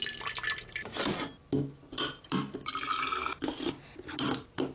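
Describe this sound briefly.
A run of everyday close-up handling sounds: clicks and rustles.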